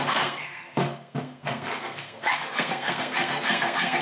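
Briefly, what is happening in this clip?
Hacksaw cutting across a plastic plate: quick back-and-forth rasping strokes in several runs, broken by short pauses.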